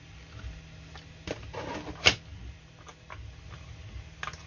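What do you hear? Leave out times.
Scattered light clicks and taps of a small screwdriver and the hard plastic shell of a Nerf Rival Takedown being worked and handled.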